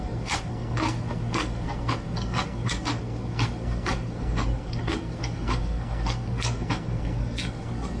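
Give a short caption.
A person chewing and biting food close to the microphone, with many short crisp crunches and mouth clicks throughout, over a low steady hum.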